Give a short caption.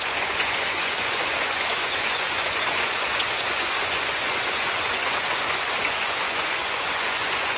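Light drizzle falling steadily, an even hiss of raindrops.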